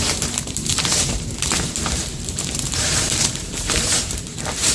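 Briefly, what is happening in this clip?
Dry leaves and twigs rustling and crunching as they are raked, gathered and dragged into a pile, with many short, irregular crackles throughout.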